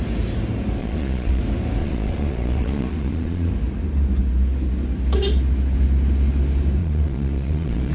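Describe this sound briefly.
Vehicle engine running under way along a road, with a steady low rumble of road and wind noise.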